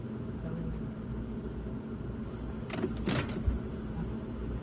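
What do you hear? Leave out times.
A tangle of old electrical wiring rustling and knocking as it is pulled up out of a boat's cockpit locker.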